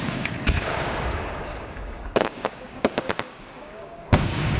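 Aerial firework shells bursting: a heavy bang at the very start that rolls away slowly, a single sharp crack just under half a second in, a quick run of sharp cracks between about two and three seconds in, then a second heavy bang about four seconds in that also rolls away.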